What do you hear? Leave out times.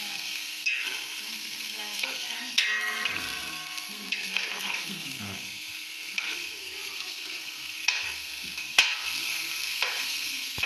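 Meat sizzling as it sears in a non-stick frying pan, being seared for chhoila, with a metal spoon scraping and knocking against the pan as the pieces are stirred and turned.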